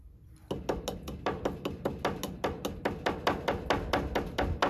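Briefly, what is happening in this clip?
Hands mixing raw lamb pieces and sliced onion in an aluminium bowl, with wet squelches and light knocks against the metal. After a short pause, a wooden pestle pounds spice in a wooden mortar.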